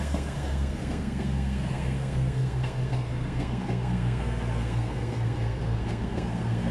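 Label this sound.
train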